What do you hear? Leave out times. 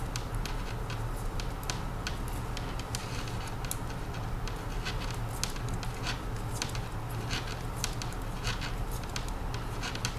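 Metal knitting needles clicking and scraping against each other as a row of knit stitches is worked in wool, in many small, irregular ticks, over a steady low hum.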